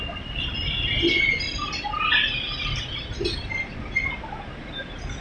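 Vintage wooden passenger carriages rolling slowly past with a low rumble, over which come many short, high squeaks and squeals from the wheels on the rails, thickest in the first half.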